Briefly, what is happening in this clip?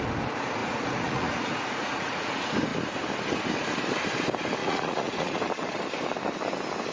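Passenger train running along the line, heard from an open carriage window: a steady rumble of the coach wheels on the track.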